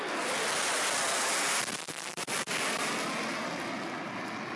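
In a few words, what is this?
jet aircraft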